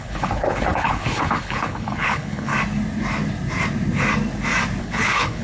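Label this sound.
cat brushing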